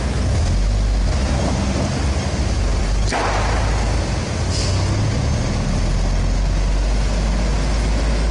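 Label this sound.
vehicle engine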